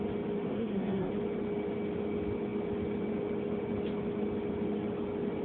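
Steady hum at one pitch over an even hiss, unchanging throughout.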